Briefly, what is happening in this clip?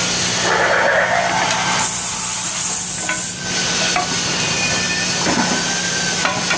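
Steady factory noise with a low hum and hiss, broken by sharp wooden knocks and clatters as wooden slats are laid onto a swing on an assembly jig.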